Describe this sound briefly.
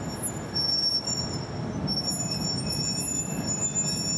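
City street traffic rumble.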